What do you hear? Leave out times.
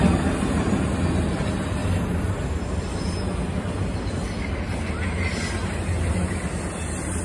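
Loaded CSX autorack cars rolling past on curved track: a steady rumble and rush of steel wheels on rail.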